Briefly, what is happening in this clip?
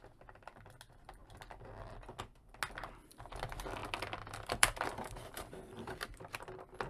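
Hands working an action figure free of its clear plastic blister tray: the plastic crinkles and clicks, with irregular sharp clicks and snaps throughout.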